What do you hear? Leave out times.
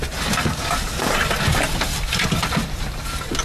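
Scoter decoys being handled and set out from a boat.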